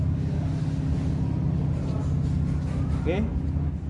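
A steady low machine hum runs throughout, with faint rustling over it.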